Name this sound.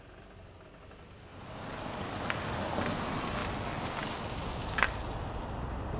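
outdoor ambience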